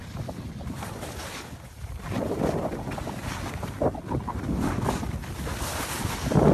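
Wind buffeting a phone microphone while skiing downhill, mixed with the hiss and scrape of skis on packed snow. It gets louder and gustier about two seconds in.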